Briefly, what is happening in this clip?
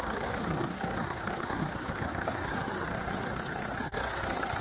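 1967 Massey Ferguson 165 tractor engine running steadily at idle.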